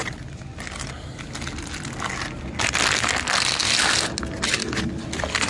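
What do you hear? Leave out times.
Packaging crinkling and rustling as a delivery parcel is opened by hand.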